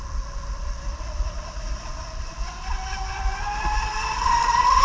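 Twin 1900 kV brushless motors of a Pro Boat Miss Geico 36-inch RC catamaran whining as the boat runs across the water. The pitch rises steadily as it picks up speed and is loudest near the end.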